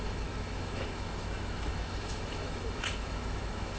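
A single sharp click about three seconds in, over a steady low rumble.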